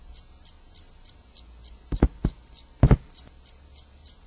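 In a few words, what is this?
ticking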